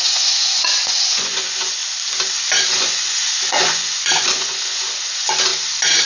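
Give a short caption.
Chopped banana flower sizzling in hot oil in a metal pot, with a spoon scraping and clinking against the pot as it is stirred.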